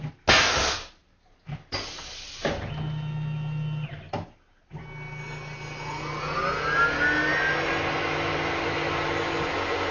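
Tormach PCNC 1100 CNC mill changing tools: a few short loud blasts from the tool changer and drawbar, with a low hum of motion between them. About four and a half seconds in, the spindle spins up with a rising whine and settles into a steady run under a hiss of flood coolant spray.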